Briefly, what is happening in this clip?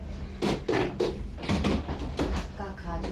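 Indistinct voices in a small room.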